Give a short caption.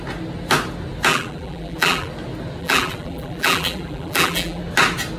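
A kitchen knife chopping through banana onto a plastic cutting board.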